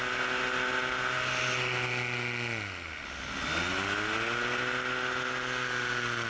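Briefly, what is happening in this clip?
Minari paramotor engine and propeller.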